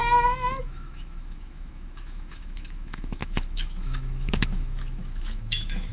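A short voiced squeal that rises in pitch at the start, then chewing, with a few sharp clicks of a metal fork on a plate.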